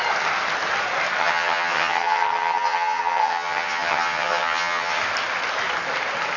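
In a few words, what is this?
applause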